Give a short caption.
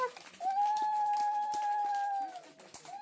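Conch shell (shankha) blown in long held notes.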